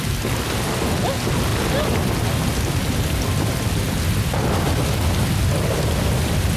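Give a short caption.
Heavy rain pouring down, with deep thunder under it.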